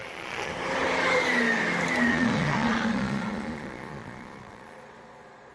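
A train passing at speed: it grows louder on approach, its engine or motor tones drop in pitch as it goes by about one to two seconds in, and the sound fades away.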